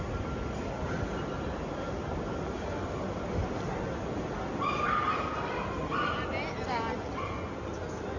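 Busy food court background chatter and noise, with a run of short, high-pitched yelping or whining cries about five to seven seconds in.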